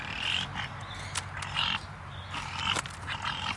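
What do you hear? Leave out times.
Young grey crowned cranes feeding from a plastic bucket.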